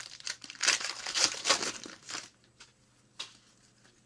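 Wrapper of a trading-card pack crinkling and tearing as it is ripped open by gloved hands, for about three seconds, loudest in the middle, then a few light clicks.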